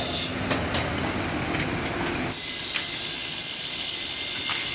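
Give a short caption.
DEALE multi-blade circular saw (board edger) running, its blades ripping boards fed through one after another.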